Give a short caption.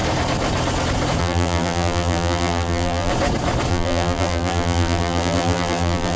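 Farm tractor's diesel engine running steadily as it carries a mounted fertilizer spreader across the field, a constant even drone with no change in pace.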